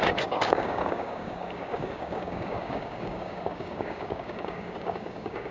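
Wind buffeting a body-worn camera's microphone, with scattered small clicks and rustles that bunch up at the start and again near the end.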